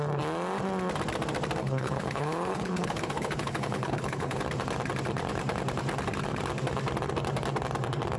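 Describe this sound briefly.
Audi 80 2.0 four-cylinder engine being revved in repeated quick blips through its exhaust.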